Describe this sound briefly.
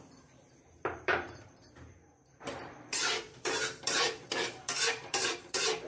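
Metal spoon stirring sugar and water in a steel kadhai, scraping against the pan.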